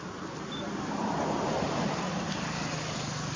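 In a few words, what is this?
vehicle engine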